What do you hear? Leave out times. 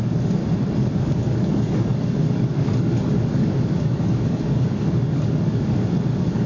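Steady low drone of the jet engines and airflow heard inside the passenger cabin of an Airbus A330 in flight, unchanging throughout.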